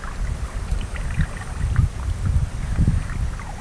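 Water moving and lapping around a person wading waist-deep, over a low uneven rumble, with a few faint small drips and splashes as wet fishing line is handled.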